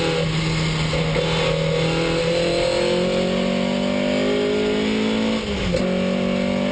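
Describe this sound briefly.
Ford Anglia special saloon race car's engine under hard racing load, heard from inside the stripped cabin.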